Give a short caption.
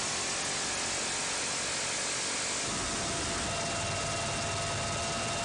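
Steady noise inside a military helicopter's cabin in flight, with the doors open: a rush of wind and rotor with a turbine engine's whine.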